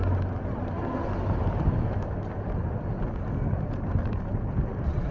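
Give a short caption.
Wind rushing over the microphone, with tyre and road noise, while riding an electric bike along a street: a steady rumbling hiss with no break.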